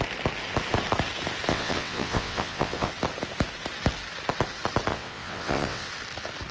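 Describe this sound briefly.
Neighbourhood fireworks: a dense, irregular run of bangs and pops from aerial shells and firecrackers.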